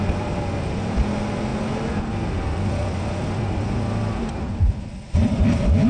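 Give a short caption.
Dodge D100 pickup's engine heard from inside the cab while driving.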